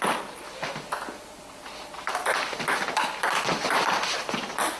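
Table tennis rally: the celluloid ball clicking off bats and the table, one knock about a quarter second in, then a quick run of hits and bounces from about two seconds in until near the end.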